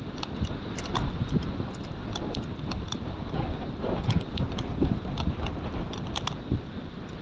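Sectioned tent poles clicking and clinking as they are unfolded and their segments fitted together: a stream of light clicks with a handful of sharper ones.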